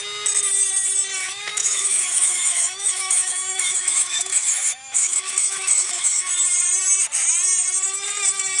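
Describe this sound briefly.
Handheld rotary tool with a small cutoff wheel grinding rust out of the pad slots of a rusty brake caliper bracket, cleaning them for new pads. The motor gives a steady high whine with gritty grinding over it, and the pitch dips briefly each time the wheel bites.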